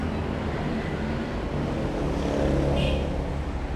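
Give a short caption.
Road traffic: vehicle engines running steadily.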